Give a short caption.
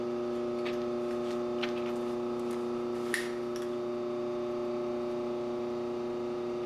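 Vertical milling machine's spindle running with a steady hum, with a few sharp clicks and clinks of the metal part and tools being handled.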